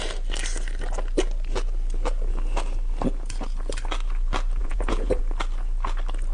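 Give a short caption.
Close-miked chewing and crunching of whole raw marinated shrimp, shells included, with many small wet clicks and several louder crunchy bites spread through.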